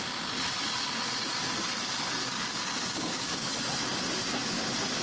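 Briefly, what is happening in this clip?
Steam traction engines moving slowly while hauling a heavy low-loader, with a steady hiss of steam.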